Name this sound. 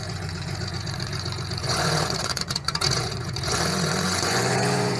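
car engine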